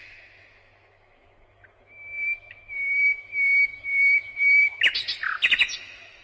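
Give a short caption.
Nightingale singing.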